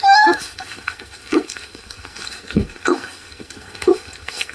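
Puppies chewing and tearing at raw meat on the bone: a brief high whine at the very start, then a string of short, separate wet chewing and tearing sounds.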